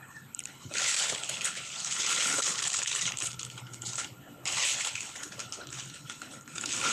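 Plastic instant-noodle packets crinkling in several bursts of a second or two as they are handled and the noodle blocks are put into a pot of water.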